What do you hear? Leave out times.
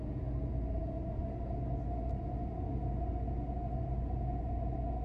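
Taichung MRT train heard from inside the cabin: a steady low rumble of the running train.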